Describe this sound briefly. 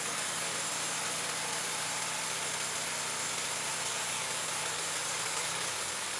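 Horizontal band sawmill's 16 HP engine running steadily while the band blade saws through a hard teak log.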